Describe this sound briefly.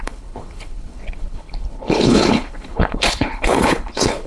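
Close-up eating sounds of a person biting into and chewing a crisp, flaky baked pastry: repeated crunches and small wet clicks of chewing.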